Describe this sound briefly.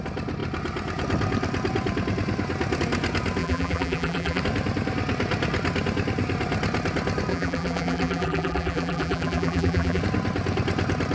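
Single-cylinder diesel engine of a two-wheel walking tractor running steadily under way, with a fast chugging beat.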